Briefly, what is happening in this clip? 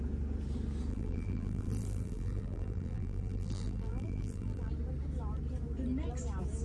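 Inside a diesel single-deck bus (Alexander Dennis Enviro200): the engine drones steadily with cabin rattles and knocks.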